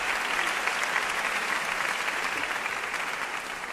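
Large audience applauding, the clapping slowly dying away near the end.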